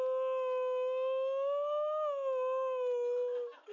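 A woman's voice holding one long, loud sung "oh" note at a steady pitch. The note rises slightly about two seconds in, then breaks off shortly before the end.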